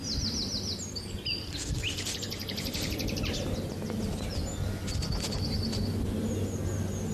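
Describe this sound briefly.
Common nightingale singing: a string of short phrases of rapid repeated high notes with brief pauses between them, over wind buffeting the phone's microphone that gusts harder later on.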